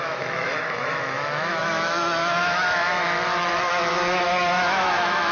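Several radio-controlled racing powerboats running flat out on two-stroke petrol engines. Their high buzzing whines overlap and waver in pitch as the boats pass, growing louder about one and a half seconds in.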